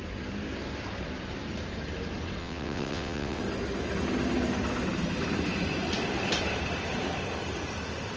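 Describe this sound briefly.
ED4M electric multiple unit pulling away past the platform, its wheels rolling and clicking on the rails. The sound swells as the cars go by and fades as the train moves off.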